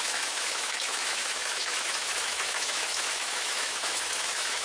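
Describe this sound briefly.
Hard rain falling in a steady, dense hiss.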